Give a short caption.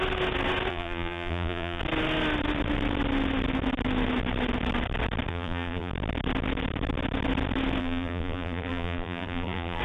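Sportbike engine heard onboard at track speed, under a steady rush of noise.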